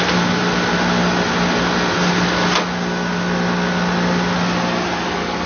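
Maytag 45-pint dehumidifier running with its compressor and fan on low: a steady hum that the owner puts down to the water bucket vibrating with the compressor, not the compressor itself. A single sharp tap just before the halfway point.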